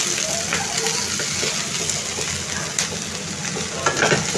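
Mixed vegetables sizzling as they fry in oil in a nonstick pan, stirred with a wooden spatula. A steady hiss runs under a few light taps and scrapes of the spatula against the pan.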